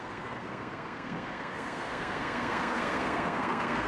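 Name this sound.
fire engine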